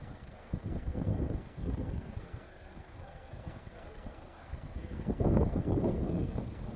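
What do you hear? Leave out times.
Indistinct voices of people talking nearby, not close enough to make out words, over an uneven low rumble.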